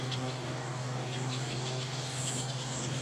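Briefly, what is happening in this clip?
Small birds in the trees giving high chirps and quick trills, over a steady low hum.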